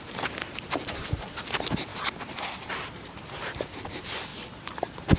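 Close scratchy rustling and clicks as dogs' fur and a hand brush against the phone's microphone, with two dull thumps near the end.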